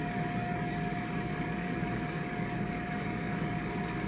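Air fryer running: its fan gives a steady whir with a constant mid-pitched tone through it.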